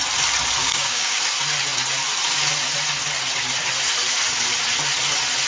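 Besan-battered fish pieces frying in hot oil, giving a steady sizzling hiss.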